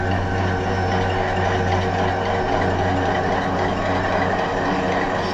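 Diesel engine of an ST-series diesel locomotive running steadily with a low hum as the locomotive moves slowly along the track.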